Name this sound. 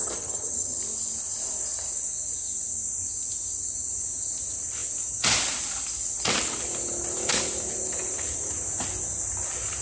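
insects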